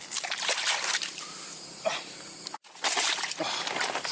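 Shallow muddy water splashing and sloshing as hands grab a struggling fish. The sound drops out for a moment a little before three seconds in, then the splashing resumes.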